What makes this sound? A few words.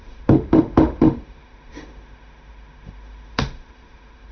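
knock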